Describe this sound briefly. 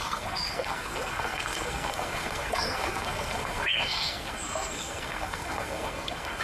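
Water trickling and lapping in a creek, with a few short high chirps.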